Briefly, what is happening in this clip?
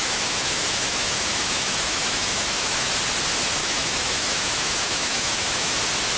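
Television static: a loud, steady, bright hiss of white noise, unchanging, with no tone or break.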